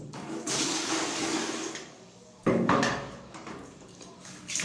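Toilet brush scrubbing and swishing through the water of a ceramic toilet bowl, in several separate bouts of strokes with short pauses between them.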